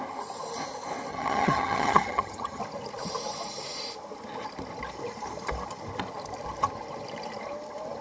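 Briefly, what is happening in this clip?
Scuba diver breathing through a regulator underwater.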